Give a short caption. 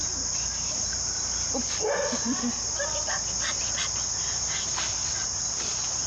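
Steady, high-pitched insect chorus, such as crickets, running without a break.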